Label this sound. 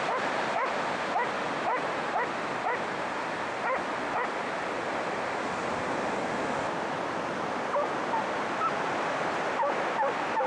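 dog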